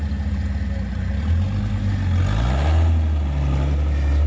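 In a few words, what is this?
jeep engine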